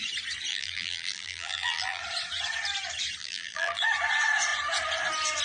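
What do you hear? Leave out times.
A flock of budgerigars chattering and chirping without pause.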